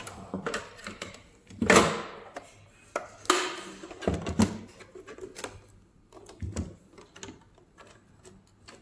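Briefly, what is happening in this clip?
Plastic case of a thermal receipt printer being handled and fitted shut: irregular clicks, knocks and snaps.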